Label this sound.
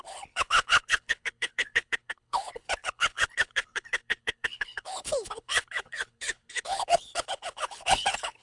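laughter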